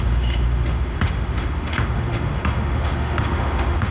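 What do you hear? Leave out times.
A basketball being dribbled on asphalt.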